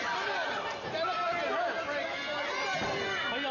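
Crowd chatter: several spectators' voices talking over one another, none clear enough to follow, in a large hall.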